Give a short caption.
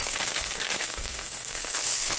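Garlic, ginger and scallions frying in a hot pan, a steady sizzle full of fine crackles.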